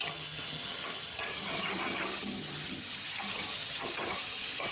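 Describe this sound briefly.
Cauliflower keema frying in a pan, sizzling as a spatula stirs it, scraping and tapping the pan in many sharp clicks.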